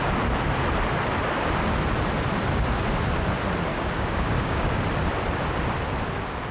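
Steady outdoor rush of wind and flowing river water, with low gusts of wind buffeting the microphone. It begins to fade near the end.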